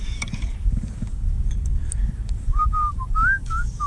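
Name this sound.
whistling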